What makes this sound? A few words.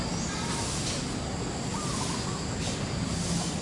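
ambience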